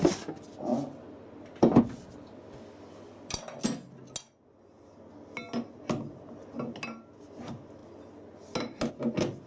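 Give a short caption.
Cast iron lathe back plate being handled and seated on the lathe's L00 spindle nose: irregular metal clunks and knocks.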